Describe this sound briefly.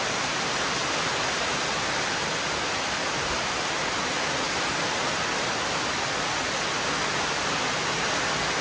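Heavy rain pouring steadily, an even, unbroken hiss.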